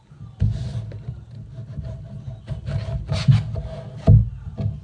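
A subscription box being opened by hand: the lid and box sides scraping and rubbing, with a few knocks, the loudest about four seconds in.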